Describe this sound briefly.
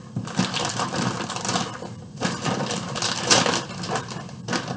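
Plastic packaging crinkling and rustling as it is handled, in dense irregular crackles with a few brief pauses.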